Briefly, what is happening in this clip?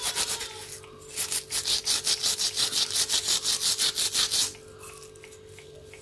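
A brush scrubbing a metal gas-stove burner part by hand, in bursts of fast back-and-forth strokes with short pauses between them.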